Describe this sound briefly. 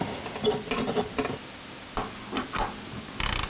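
Hand tool work on the metal gripper housing: a series of small irregular clicks and taps as a T-handle hex key works the screws of the mounting plate.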